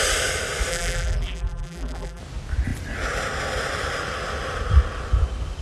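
A man taking deep breaths through the mouth: a short breath in the first second, then a longer one from about three seconds in.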